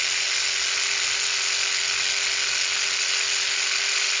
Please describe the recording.
Sound effects > Objects / House appliances
MOTRElec-Samsung Galaxy Smartphone Electric Toothbrush, Turn On, Run, Off Nicholas Judy TDC
An electric toothbrush turning on, running and turning off.
turn-off, turn-on, run, Phone-recording, electric-toothbrush